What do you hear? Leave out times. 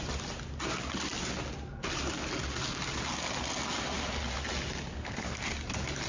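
Tissue paper rustling and crinkling as it is pulled open and unfolded inside a shoebox, in uneven handfuls with a couple of brief pauses.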